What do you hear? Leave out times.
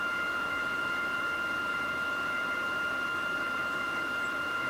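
A steady high-pitched electrical whine, a few thin unchanging tones over a constant hiss, with no other sounds.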